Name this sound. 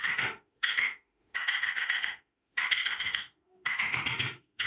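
mallet and chisel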